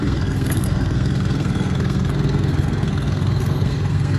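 Lawn mower engine running steadily, with the uneven note of an exhaust leak.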